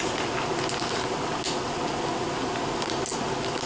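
Mostly quiet, with a few faint clicks and crunches of chewing a hard, crispy wafer-filled chocolate bar.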